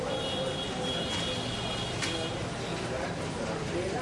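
Indistinct voices of several people talking over a steady low hum, with a thin high-pitched tone for about two seconds near the start.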